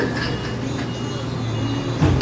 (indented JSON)
{
  "title": "Potrero Hill, San Francisco, CA, USA - world listening day 2013",
  "date": "2013-07-18 10:30:00",
  "description": "my contribution to the world listening day 2013",
  "latitude": "37.76",
  "longitude": "-122.40",
  "altitude": "85",
  "timezone": "America/Los_Angeles"
}